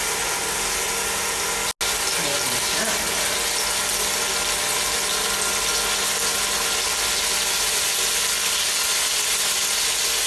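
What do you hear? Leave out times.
Salmon steak and green beans frying in a pan on an induction cooker: a steady sizzle over the cooker's steady fan hum.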